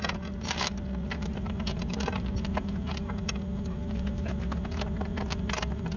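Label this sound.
chain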